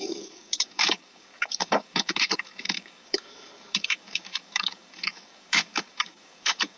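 Computer keyboard keystrokes, sparse and irregular, a few taps at a time with short pauses between.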